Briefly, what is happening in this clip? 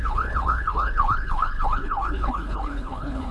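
Emergency-vehicle siren in a fast yelp.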